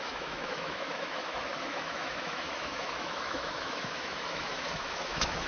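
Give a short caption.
Small waterfall pouring into a shallow forest pool: a steady rush of water.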